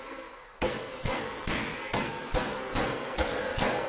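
Hammer blows on the top of a steel square hollow mortising chisel, driving it into a hardwood stair tread to square a drilled round hole into a baluster mortise. About nine sharp, ringing strikes come at an even pace of roughly two a second.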